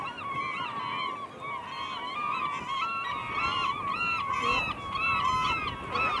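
A large flock of gulls calling, many short overlapping calls at once.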